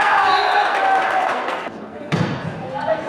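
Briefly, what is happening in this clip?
Volleyball rally in a large gym: a few sharp slaps of the ball being hit, short high squeaks of sneakers on the court floor, and players' and spectators' voices calling out.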